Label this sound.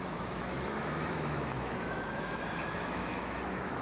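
traffic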